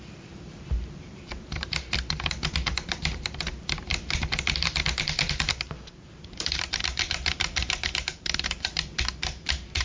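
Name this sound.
mechanical keyboard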